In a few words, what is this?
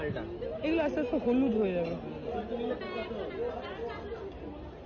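chatter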